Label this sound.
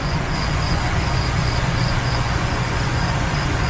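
cricket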